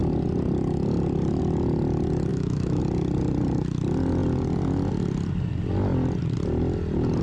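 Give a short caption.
Honda CRF110 pit bike's small single-cylinder four-stroke engine running under throttle while riding, its pitch climbing and dipping several times as the throttle opens and eases.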